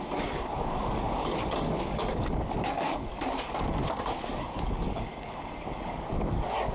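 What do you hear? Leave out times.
Irregular metal clanks and rattles, some sharp and loud, over the steady low rumble of a heavy tow truck's engine running.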